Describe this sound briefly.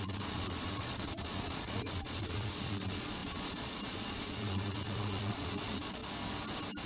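Ultrasonic cleaning tank running.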